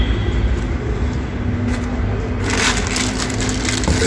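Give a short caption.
Hands handling a plastic-wrapped power adapter.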